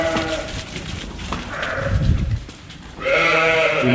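Sheep bleating: one long bleat at the start and another from about three seconds in that drops in pitch near its end, with a brief low rumble between them.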